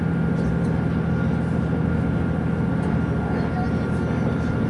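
Tsugaru 21 diesel railcar running at speed, heard from inside the cabin: a steady low drone of engine and running gear, with a thin steady whine above it.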